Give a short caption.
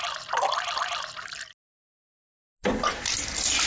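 Milk poured from a steel jug into a glass, splashing with a ringing tone.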